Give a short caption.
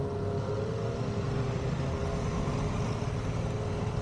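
Motorcycle engine heard from the rider's helmet camera, with heavy wind noise over it at speed.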